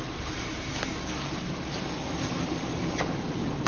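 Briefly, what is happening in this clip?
Hummer H3's 5.3-litre V8 idling steadily, running smooth and quiet.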